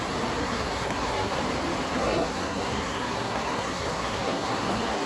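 Heavy rain pouring down steadily, a dense, even hiss.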